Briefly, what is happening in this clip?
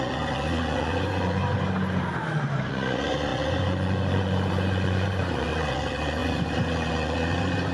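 Caterpillar D6R XL bulldozer's diesel engine running loudly.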